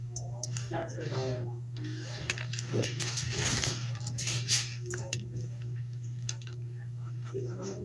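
A dog sniffing around a fleece blanket for small scattered treats, with a few sharp clicks of chewing and a stretch of snuffling in the middle, over a steady low hum and faint background voices.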